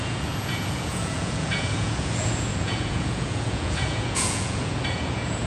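Seated cable row machine being worked: the cable and pulleys give a short squeak about once a second, once with each pull, over a steady low rumbling noise. A sharp click sounds about four and a half seconds in.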